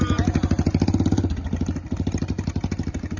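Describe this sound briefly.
Custom Yamaha SR single-cylinder motorcycle engines running with a steady, rapid beat of exhaust pulses as the bikes move off. Later the engine is heard from on board a moving motorcycle.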